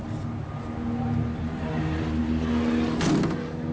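A motor vehicle's engine running nearby with a steady low hum that grows a little louder, then a brief whoosh about three seconds in.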